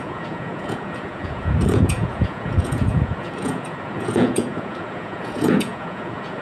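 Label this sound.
scissors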